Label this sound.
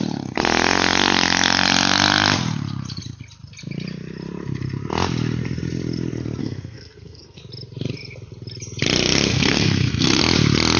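motorcycle engine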